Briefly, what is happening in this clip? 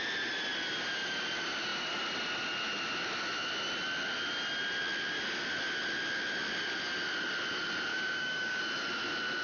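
A steady, loud low mechanical rumble.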